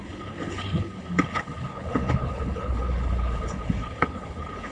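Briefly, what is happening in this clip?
Kitchen knife slicing through a sausage and knocking on a wooden cutting board: irregular knocks.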